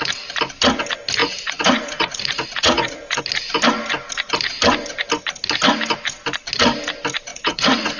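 Clock-like ticking in a steady rhythm: a heavier tick about once a second with quicker, lighter ticks between, each heavy tick followed by a short low tone, laid down as a soundtrack.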